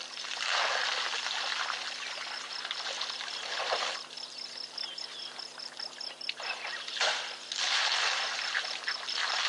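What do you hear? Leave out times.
African elephant drinking at a waterhole.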